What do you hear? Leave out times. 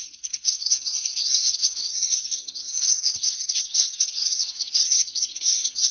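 A dense, unbroken chorus of high, rapid chirps from many small birds calling agitatedly together. It is a bird-lure recording made to draw small wild birds such as konin.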